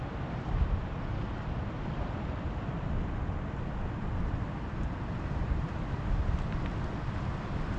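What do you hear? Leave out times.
A steady rushing noise with a low rumble underneath.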